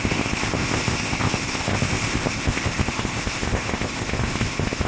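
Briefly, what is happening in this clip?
Modified tractor puller's two Keith Black V8 engines running at a steady, loud idle: a dense, rapid train of exhaust pulses with no revving.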